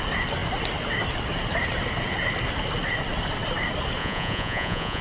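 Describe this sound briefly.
Forest ambience: a steady high-pitched drone over a soft rushing like running water.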